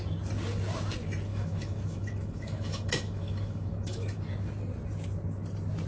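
Metal forks clinking and scraping against ceramic plates as two people eat, in scattered light clicks with one sharper clink about two and a half seconds in, over a steady low hum.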